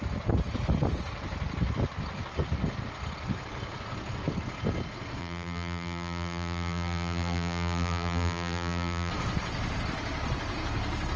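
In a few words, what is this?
truck engine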